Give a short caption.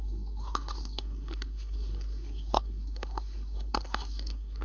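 Close-miked biting and chewing of a hard, chalky white chunk: irregular sharp crunches scattered through, over a steady low hum.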